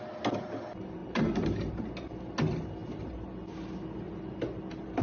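Slide-out wine racks of a dual-zone wine refrigerator being pulled out on their runners, giving a series of sharp clacks as each shelf moves and hits its stop, the loudest a little under one and a half seconds in.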